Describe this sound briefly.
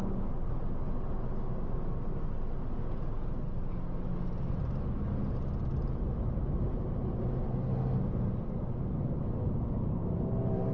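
Car engine running steadily while driving, heard over tyre and road noise, its pitch dipping and rising briefly a few times as the throttle changes.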